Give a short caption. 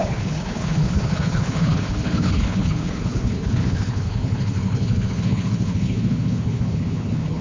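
An engine running steadily with a low, pulsing hum.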